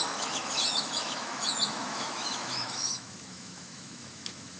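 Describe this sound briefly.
Birds chirping and twittering over open outdoor ambience.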